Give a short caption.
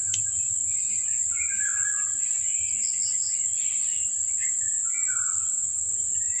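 A steady high insect drone, like crickets, with a bird calling over it.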